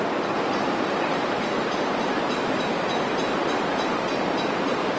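Fast-moving floodwater rushing in a steady, loud wash of noise. Faint short high pings repeat about two to three times a second over it.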